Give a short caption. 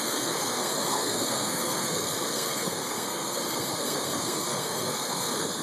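Fountain water jets splashing steadily, heard close to a tall central column and the arcing jets falling around it.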